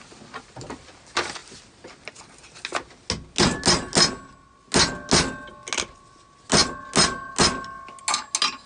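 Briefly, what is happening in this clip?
A hammer tapping a metal fork flat against a steel vise jaw.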